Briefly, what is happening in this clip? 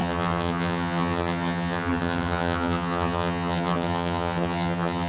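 Storm-force wind blowing across the microphone over a heavy sea: a loud, steady, dense rumble.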